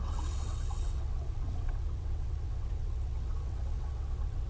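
A steady low hum, with a brief hiss in the first second.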